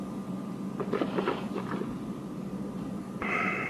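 A man sipping beer from a glass: a few soft swallows about a second in, then a breath out through the nose near the end.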